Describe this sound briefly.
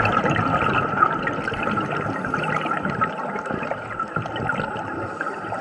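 Underwater recording during a scuba dive: a diver's regulator breathing.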